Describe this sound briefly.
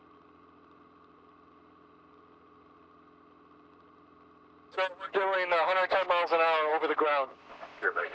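Light aircraft's engine and propeller droning steadily in the cockpit.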